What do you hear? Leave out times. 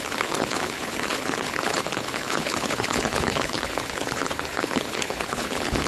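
Steady rain falling on a wet asphalt road and roadside grass, a dense patter of many small drop impacts at an even level.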